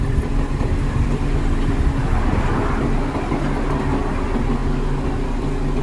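Suzuki Swift's engine idling steadily as it waits to pull away from the kerb.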